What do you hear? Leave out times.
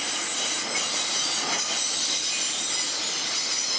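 An empty rail train's freight cars roll past, their wheels clattering on the track with a high-pitched wheel squeal that comes and goes.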